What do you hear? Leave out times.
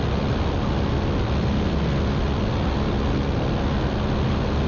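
Walter Minor 4-III four-cylinder inverted inline engine and propeller of a Bücker Jungmann biplane running steadily at climb power just after takeoff, with a continuous rush of airflow over the outside-mounted microphone.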